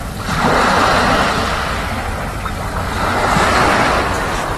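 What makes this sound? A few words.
ocean waves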